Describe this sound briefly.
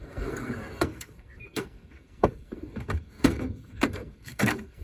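Gear being rummaged through in a wooden drawer and plastic storage bin.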